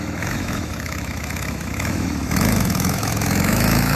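1979 Harley-Davidson Ironhead Sportster's 1000 cc V-twin engine running as the chopper is ridden. About two and a half seconds in it gets louder and rises in pitch as it accelerates.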